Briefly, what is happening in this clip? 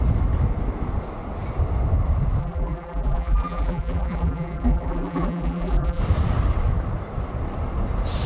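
Tram running along its rails.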